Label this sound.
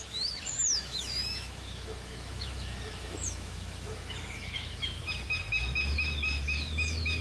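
bird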